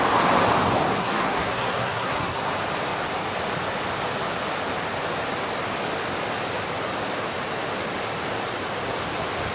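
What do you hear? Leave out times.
Rushing whitewater of a river falls in spring flood: a loud, steady rush.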